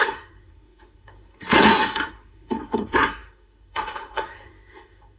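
Kitchen things, among them a grater, being handled and put away: a series of separate knocks and clatters, the loudest about one and a half seconds in.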